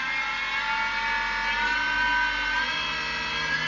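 Mini milling machine running without cutting, its 1 HP servo motor and toothed belt drive whining in several tones that rise slowly as the spindle is sped up. The heavy R8 cutter is out of balance and goes rough at spots in the speed range.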